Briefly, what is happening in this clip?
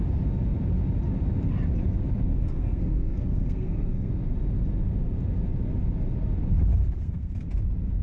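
Steady jet engine noise and air rush heard inside an airliner cabin during the final approach and landing.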